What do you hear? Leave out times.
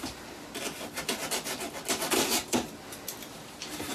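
Cardboard shipping box being opened by hand: scattered scrapes, rubs and short clicks at the taped flaps.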